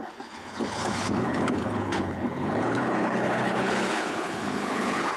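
Citroën Méhari's small two-cylinder engine running and revving as the open car pulls away, its pitch rising to a peak around three seconds in and easing off about a second later. A few sharp knocks in the first two seconds come from people climbing aboard.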